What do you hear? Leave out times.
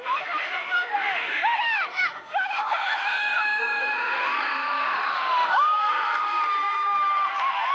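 Sideline spectators shouting and cheering as a goal is scored, swelling into long held cheers and yells.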